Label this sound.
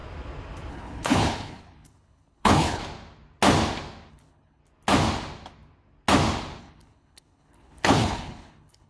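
rifle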